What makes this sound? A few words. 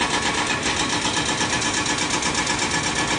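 diesel engine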